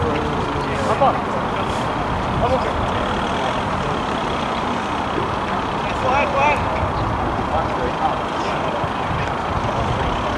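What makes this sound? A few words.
players shouting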